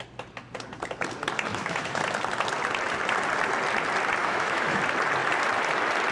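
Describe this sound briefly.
Concert audience applauding after an orchestral piece ends.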